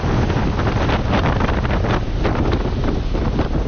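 Wind buffeting the microphone over the steady rush of churning wake and spray from a Princess F70 motor yacht running at speed into the wind.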